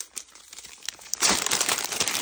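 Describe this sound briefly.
Plastic candy bags crinkling and rustling as they are handled and packed, in irregular bursts with short pauses between.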